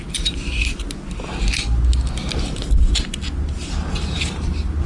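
Small metallic clicks and scrapes from a Leatherman multi-tool's screwdriver working loose the battery cap of a Trijicon SRO red dot sight, with hand handling of the tool. The sharpest click comes a little under two seconds in, and a soft thump with another click about three seconds in.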